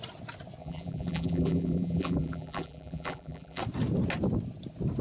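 Sharp clicks and taps of hard objects, coming about twice a second from around a second in, over a low rumbling background.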